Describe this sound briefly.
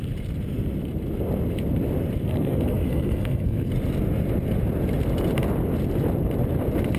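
Mountain bike rolling fast down a dirt forest trail: a steady low rumble of tyres on dirt and wind on the microphone, with scattered clicks and knocks from the bike rattling over bumps.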